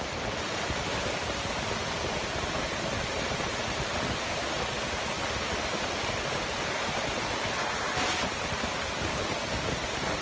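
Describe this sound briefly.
Steady, even noise of an excavator's diesel engine and hydraulics running close by as its hydraulic shear works a scrap-metal pile.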